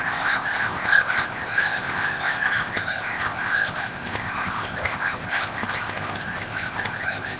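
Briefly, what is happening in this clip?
A large flock of geese flying overhead, many birds honking at once in a dense, continuous chorus.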